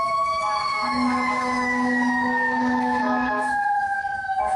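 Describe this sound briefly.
Fire engine sirens wailing, several overlapping tones gliding up and down.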